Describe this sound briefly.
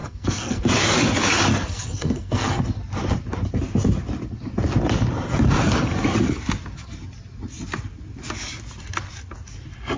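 A cardboard sneaker box and its tissue-paper wrapping being handled. First come scattered rubs and knocks.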